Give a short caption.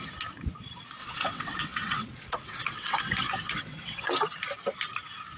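Sea water lapping and sloshing against a small boat's hull, with a few scattered light knocks and clicks.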